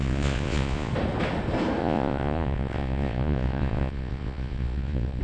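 Moving passenger train heard from an open coach doorway: a steady rumble of the wheels on the track with repeated clacks.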